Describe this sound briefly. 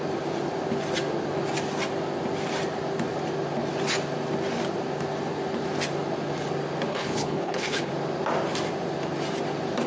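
Metal spatula scraping and tapping on the stainless-steel cold plate of a rolled ice cream machine as the ice cream is spread into a thin sheet: irregular sharp clicks and rasping strokes over a steady hum from the machine's refrigeration unit.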